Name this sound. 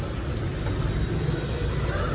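speaker terminal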